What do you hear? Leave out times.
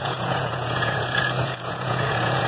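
Scroll saw with a No. 3 blade cutting thin 3/16-inch wood, probably aspen: a steady rasp of the reciprocating blade over the motor's hum as the piece is fed along curved lines.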